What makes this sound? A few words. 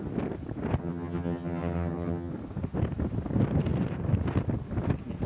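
wind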